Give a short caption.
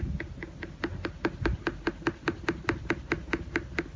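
Yellow coloured pencil scratching on paper in quick back-and-forth shading strokes, as it fills in a drawn area with colour.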